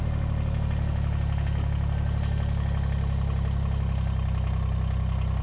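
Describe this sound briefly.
A vehicle engine running steadily and loudly.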